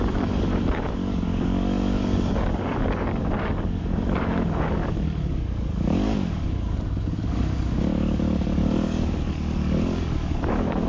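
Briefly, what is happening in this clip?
Four-stroke Yamaha dirt bike engine running along a trail, its pitch rising and falling as the rider rolls the throttle on and off. Wind rumbles on the microphone underneath.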